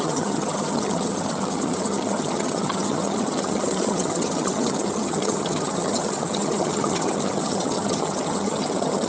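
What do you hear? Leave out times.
Water trickling steadily down the icicles of a partly frozen mountain spring.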